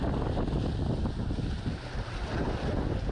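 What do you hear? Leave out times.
Wind buffeting the microphone in a steady, rumbling rush, over waves washing and breaking against the jetty rocks.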